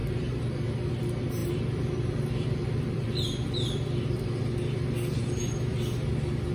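A steady low hum, with faint scattered crunching as baby Aldabra tortoises bite into lettuce.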